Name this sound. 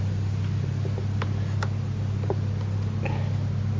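plastic engine cover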